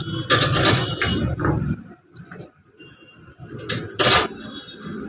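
Metal clicks and clinks of a hand tool working at a JCB diesel engine's fuel filter housing. There are two louder clanks, about half a second in and again about three and a half seconds in.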